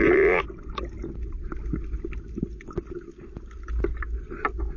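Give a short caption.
Water sloshing and splashing against a handheld waterproof camera as a swimmer wades in and snorkels, with knocks and rumble from the water moving around it. At times the sound turns muffled and bubbling as the camera dips under the surface.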